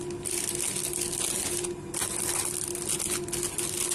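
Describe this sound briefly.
Clear plastic bags crinkling and rustling in irregular bursts as sandwiches and small soy milk cartons are handled and packed into them, over a faint steady hum.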